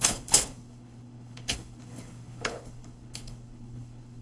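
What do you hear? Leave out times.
Royal Award Series 1200 electric typewriter (model SP-8500) being typed on: quick runs of sharp typebar strikes over the steady hum of its electric motor.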